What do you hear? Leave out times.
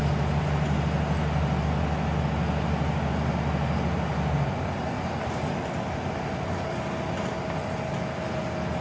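Scania Wright Solar single-deck bus heard from inside the saloon while driving: a steady engine drone under road noise.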